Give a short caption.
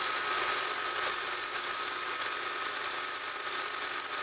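Knee milling machine's spindle running while an end mill takes a climb-cut finish pass around the walls of a pocket in a metal plate.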